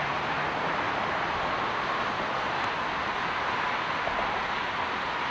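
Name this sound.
car engine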